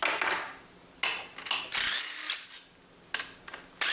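Cordless drill running in several short bursts as it backs bolts out of a TH350 automatic transmission's valve body.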